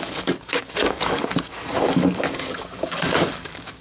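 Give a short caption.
Cardboard box being opened by hand and its packing handled: bubble wrap and plastic bags crinkling and rustling, with irregular sharp taps and clicks.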